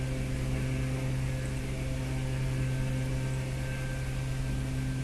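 Steady low electrical mains hum with fainter, evenly spaced overtones above it.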